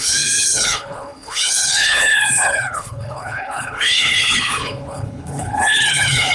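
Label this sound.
cat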